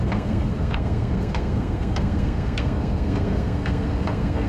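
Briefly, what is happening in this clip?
Escalator machinery running.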